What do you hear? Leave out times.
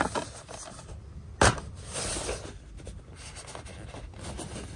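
Blue plastic Blu-ray case being handled and snapped open.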